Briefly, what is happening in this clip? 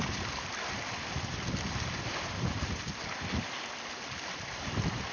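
Wind rumbling and buffeting on the microphone over open water.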